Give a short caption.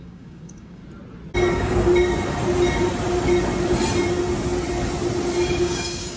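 Amtrak Empire Service train rolling past in an underground station.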